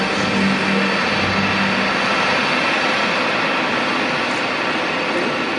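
Light-show soundtrack over loudspeakers: a steady rushing, airy noise, with a low hum that stops about two seconds in.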